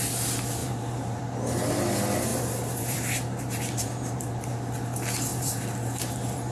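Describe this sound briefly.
Paper pages and tucked cards of a handmade journal being handled, in short scattered rustles and scrapes, over a steady low hum. A brief low pitched sound.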